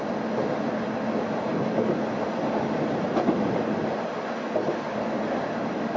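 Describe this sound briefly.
Onboard running noise of a Kanto Railway KiHa 350 diesel railcar under way: a steady diesel engine drone and wheel rumble on the rails, with scattered wheel clacks.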